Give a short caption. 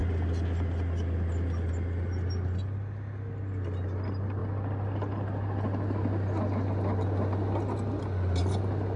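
Heavy diesel engine of earthmoving machinery running steadily with a low drone.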